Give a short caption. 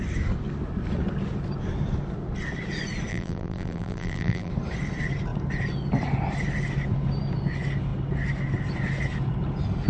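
A boat motor hums steadily, with short high chirps repeating over the first part.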